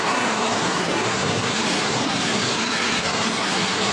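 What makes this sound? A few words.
freight train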